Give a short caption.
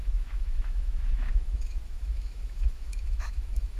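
Steady low rumble of wind and movement on a helmet camera's microphone, with a few brief scuffs of hands on sandstone as a climber moves up the rock.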